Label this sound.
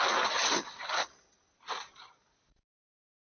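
plastic tarp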